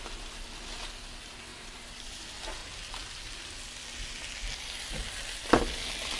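Food sizzling steadily on a hot gas flat-top griddle, with a few short knocks from the dumbbell-weighted sheet pan pressing a foil-wrapped sandwich, the loudest a little under five and a half seconds in.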